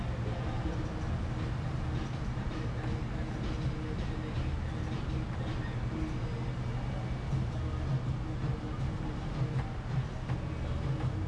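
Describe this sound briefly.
City traffic in a slow queue, dominated by the low, steady rumble of a bus's engine running right alongside.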